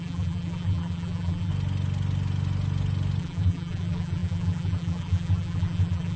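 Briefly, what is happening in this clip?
Volkswagen Golf R (Mk7) turbocharged 2.0-litre four-cylinder, rebuilt with forged internals, idling with a steady, even low hum.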